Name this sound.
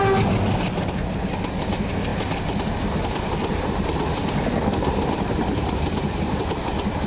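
train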